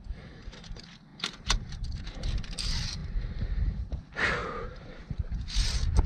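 Via ferrata carabiners and lanyard hardware clinking and jangling on metal, with a few sharp clicks and a low wind and handling rumble on the microphone.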